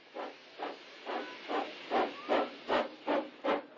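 Narrow-gauge steam locomotive No. 4 Edward Thomas, fitted with a Giesl ejector, exhausting in regular chuffs as it gets under way. The beats quicken from about two to nearly three a second and grow louder.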